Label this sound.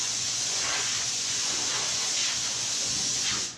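hiss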